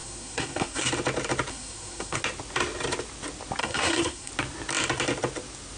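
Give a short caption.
Soldering iron tip and tweezers tapping and scraping against a surface-mount chip's pins and the circuit board while the solder is heated to desolder a failed chip: light, irregular clicks in small clusters.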